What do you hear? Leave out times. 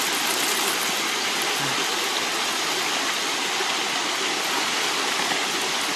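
Steady rushing hiss of water, even throughout.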